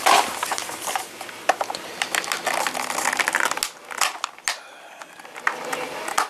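Hard plastic parts of a G.I. Joe Night Raven toy jet clicking and knocking as they are handled and fitted together: a run of irregular sharp clicks, the louder ones in the second half.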